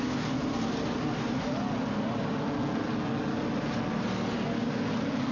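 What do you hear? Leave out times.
A field of oval-track stock cars running laps together, their engines blending into a loud, steady drone that wavers a little in pitch as cars go around.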